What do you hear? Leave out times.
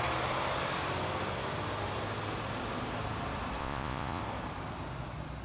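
Diesel engine of a semi-truck tractor running as the truck moves off, its sound growing steadily fainter.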